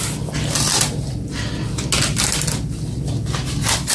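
Gloved hand sweeping diced tomatoes off a wooden cutting board onto lavash rolls in a parchment-lined baking tray: soft scraping and rustling strokes of glove, board and baking paper, with a sharper, louder stroke near the end.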